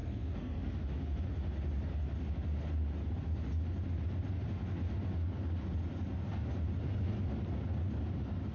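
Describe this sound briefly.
Konstal 105Na tram running along the track, heard from inside near the doors.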